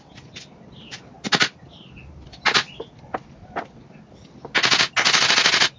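Hammer blows nailing a wooden frame together, coming in quick runs of many sharp strikes; the longest and loudest runs fall about two-thirds of the way through.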